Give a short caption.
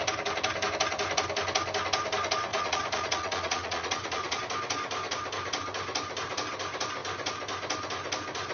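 HP 7475A pen plotter drawing, its motors driving the pen carriage and paper with a steady whir and rapid, even ticking.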